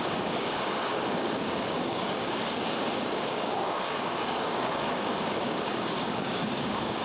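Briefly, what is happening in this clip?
RS-25 rocket engine firing on a test stand: a steady, even rushing noise that holds at one level with no breaks.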